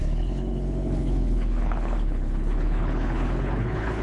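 Motor vehicle engine running steadily and loudly, starting suddenly after the narration ends.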